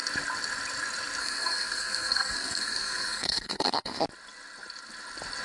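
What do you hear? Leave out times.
Toilet tank refilling after a flush: the fill valve hisses steadily as water runs into the tank, and the valve has not yet shut off.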